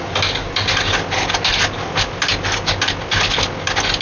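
Typing on a computer keyboard: a quick, irregular run of faint key clicks as a command line is entered.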